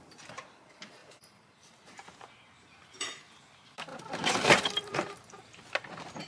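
Plastic storage boxes being lifted off a stack: light clicks and knocks of plastic lids and handles, then a louder stretch of scraping and rattling about four seconds in, followed by a couple of sharp knocks.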